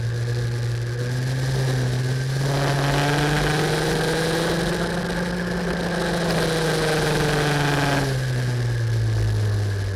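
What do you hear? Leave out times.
Racing kart engine heard from onboard at race speed. Its pitch climbs and falls several times as the kart accelerates and slows, over steady wind rush.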